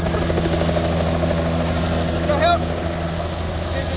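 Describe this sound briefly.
Helicopter cabin noise: a steady low drone from the engine and rotor.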